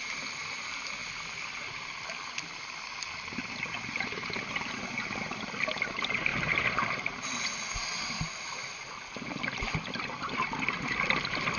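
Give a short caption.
Underwater noise from scuba divers' breathing.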